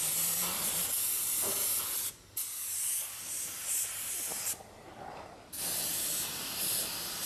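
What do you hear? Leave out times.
Iwata spray gun on compressed air spraying urethane sealer: a steady high hiss in passes, cut off briefly by trigger releases several times between passes.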